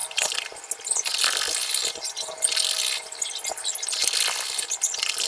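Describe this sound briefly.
Rustling and crinkling of handbag fabric being handled and fed under a sewing machine's presser foot, in uneven swells.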